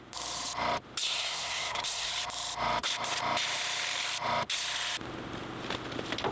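Airbrush from a Central Pneumatic airbrush compressor kit spraying yellow acrylic paint: a steady air hiss that starts about half a second in, breaks off briefly twice and stops about five seconds in, with the small compressor humming underneath. A few light knocks follow near the end.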